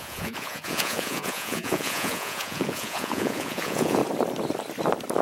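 Water sloshing and splashing as a hippopotamus pushes a large floating fruit around with its snout, in uneven surges that grow louder about halfway through.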